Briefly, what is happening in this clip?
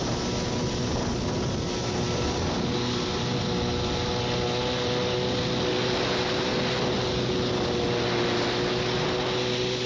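1993 Kawasaki 650SX stand-up jet ski's two-stroke twin engine running at a steady pitch while under way, with the rush of water and wind rising and falling over it.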